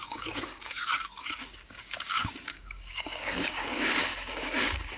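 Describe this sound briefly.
Metal spoon scraping through and scooping dry, flaky freezer frost: a steady dense run of gritty scratches.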